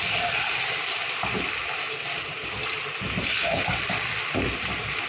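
Minced mutton sizzling in released ghee in a clay handi while a wooden spoon stirs and scrapes through it, with a few soft knocks of the spoon against the pot. The ghee has separated out, the sign that the keema is cooked through.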